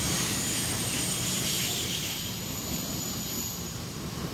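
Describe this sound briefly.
Canadian Pacific grain train of covered hopper cars rolling past: a steady heavy rumble and clatter of steel wheels on rail.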